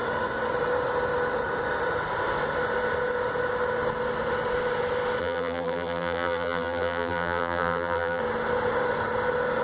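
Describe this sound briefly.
A large passenger ferry's engines and on-board machinery running, a steady drone with several constant hum tones over a wash of noise.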